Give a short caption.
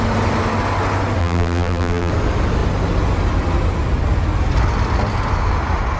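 A column of heavy KamAZ military trucks driving past one after another, their diesel engines running with tyre noise on the road. The sound swells several times as each truck comes close.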